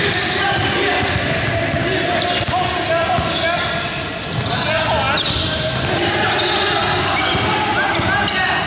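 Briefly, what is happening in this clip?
Basketball dribbled on a hardwood gym floor during live play, with sneakers squeaking and players calling out to one another, all echoing in a large hall.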